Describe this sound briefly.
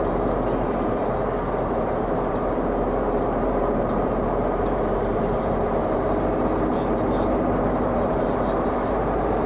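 Škoda Fabia II's 1.2 TDI three-cylinder diesel engine running under way, heard from inside the cabin together with tyre and road noise.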